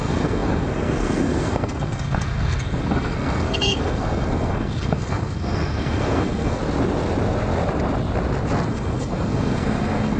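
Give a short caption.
Bajaj Pulsar NS200's single-cylinder engine running as the motorcycle is ridden along the road, mixed with wind and road noise.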